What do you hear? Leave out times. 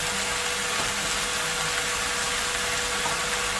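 Chicken frying in a pot, hissing steadily, as canned coconut milk is poured in from the can.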